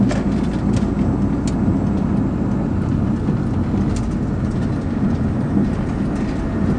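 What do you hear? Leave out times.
Car interior noise while driving: a steady low rumble of engine and tyres on asphalt, with a few faint ticks.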